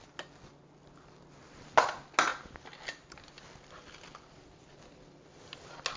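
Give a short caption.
Metal spoon scraping and knocking against a stainless steel pot and a handheld potato ricer as boiled potatoes are scooped into the ricer and pressed. A few sharp metal knocks stand out.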